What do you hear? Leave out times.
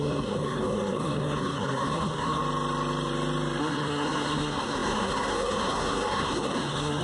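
Yamaha FZ6's 600 cc inline-four idling steadily just after starting.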